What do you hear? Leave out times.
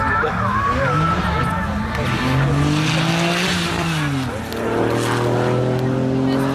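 Porsche 911 Turbo sports car engine revving hard as the car accelerates along the course.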